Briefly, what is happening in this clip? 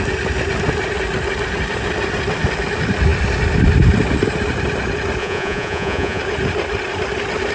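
Radio-controlled rock crawler's electric motor and geartrain whining steadily as it creeps over rock.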